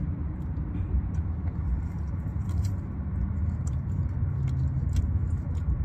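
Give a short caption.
A steady low rumble inside a parked car, with scattered small clicks from eating and handling the takeout food.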